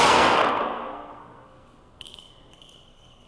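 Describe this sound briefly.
Revolver fired in three quick strings of about six shots each, with pauses between strings. Each string ends in a long echoing tail from the indoor range.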